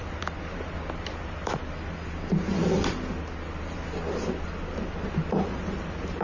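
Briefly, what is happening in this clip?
Scattered light clicks and taps from electrical wires and panel parts being handled by hand.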